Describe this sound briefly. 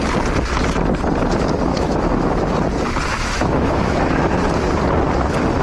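Wind rushing over the microphone of a moving electric mountain bike, with frequent small rattles and knocks from the bike on the trail.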